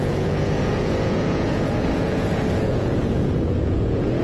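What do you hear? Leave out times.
V8 engines of dirt late model race cars at speed on a dirt oval, their pitch rising and falling over and over as they lift for the turns and get back on the throttle.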